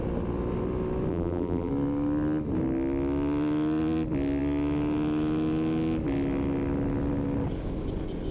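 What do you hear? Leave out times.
Onboard sound of a Kawasaki KX450F single-cylinder four-stroke dirt bike ridden on a paved race track, with wind rushing over the camera microphone. The engine note rises and falls.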